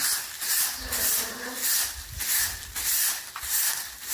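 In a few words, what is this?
swishing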